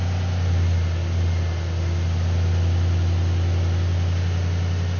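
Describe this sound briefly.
2005 Ford Mustang GT's 4.6-litre V8 starting after a short crank and settling into a steady idle.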